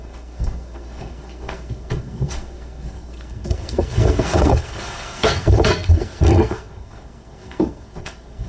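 Scattered light knocks and clatter of things being handled on a wooden table, with a cluster of louder knocks and thumps between about four and six and a half seconds in.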